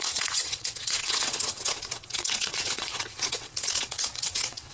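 Clear plastic shrink-wrap crinkling in quick, irregular crackles as it is peeled off a hardcover planner by hand.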